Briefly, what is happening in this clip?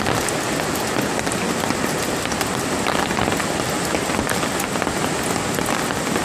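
Steady rain falling on the tent, with many separate heavier drops tapping sharply at irregular moments.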